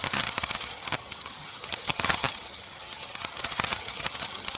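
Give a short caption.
Irregular crackling throughout.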